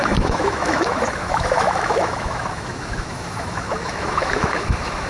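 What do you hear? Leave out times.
Wading through a shallow creek: water sloshing and splashing around the legs in irregular strokes.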